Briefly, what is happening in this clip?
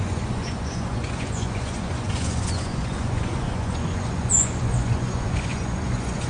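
Outdoor background of a steady low rumble, with a few faint, brief high chirps of small birds.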